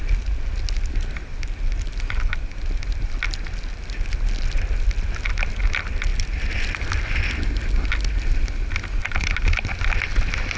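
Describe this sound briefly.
Snowboard sliding and scraping through powder snow, with a steady low wind rumble on the microphone and occasional sharp knocks.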